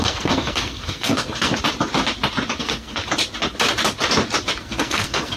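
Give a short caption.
Rain pattering on a greenhouse.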